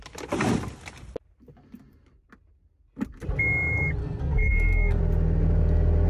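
A brief rustle of handling, then a skid steer's engine is started with the key about two and a half seconds in: two short warning beeps sound as it comes to life, and it settles into a steady run.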